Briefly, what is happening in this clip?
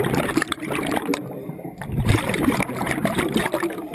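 A diver breathing underwater.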